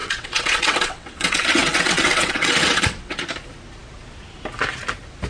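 Crinkling and clicking as two sticks of softened butter are emptied from their wrappers into a mixing bowl with sugar: a dense run of crackles for about three and a half seconds, then a few separate clicks near the end.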